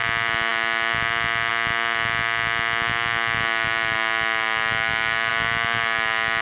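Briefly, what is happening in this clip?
Super Hurricane 24 vintage two-stroke spark-ignition model engine running flat out on a 10x6 propeller at about 7,000 RPM: a loud, steady, high buzz with a slight waver in pitch.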